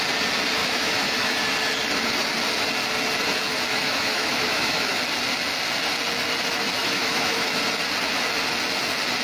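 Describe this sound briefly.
Automatic double circumferential seam welder: two gas-shielded wire-fed welding torches arc-welding the girth seams of a slowly rotating steel tank at once, a steady even hiss with a faint hum under it.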